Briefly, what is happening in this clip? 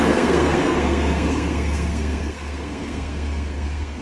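DB Class 612 diesel multiple unit running past, a loud low diesel engine drone mixed with wheel and rail noise.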